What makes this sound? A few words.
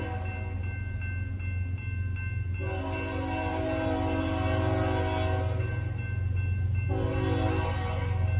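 train horn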